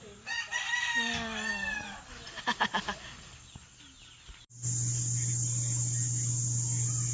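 A rooster crows once, about two seconds long, followed by a quick run of clucks. After a sudden cut about four and a half seconds in, an egg incubator's fan runs with a steady hum and hiss, louder than the crow.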